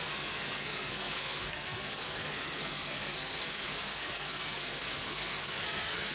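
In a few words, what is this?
hiss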